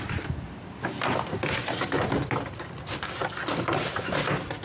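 Packaging rustling and crinkling as motorcycle gloves are handled and lifted out of a box holding a plastic bag, in irregular rustles that die away about four and a half seconds in.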